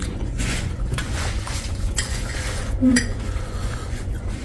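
Metal fork scraping and clinking on a ceramic plate as spicy chatpate is scooped up, with several sharp clinks spread through. About three seconds in comes a brief low tone with a click, the loudest moment.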